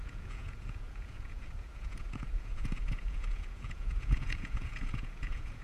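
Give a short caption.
Riding sound from a camera on a moving bicycle in a group of cyclists: low wind rumble on the microphone with bicycle rolling and drivetrain noise, and scattered clicks and ticks throughout.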